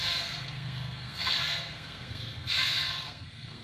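Milk squirting by hand from the teats into a metal pail, hissing jets about every second and a half, three times, over a steady low hum.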